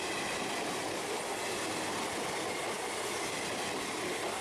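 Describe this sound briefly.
Diesel-hauled Indian Railways passenger train passing close by on the next track.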